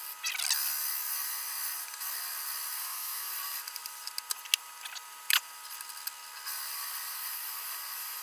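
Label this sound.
wood lathe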